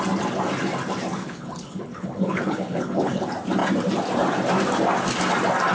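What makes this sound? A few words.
sewage backflow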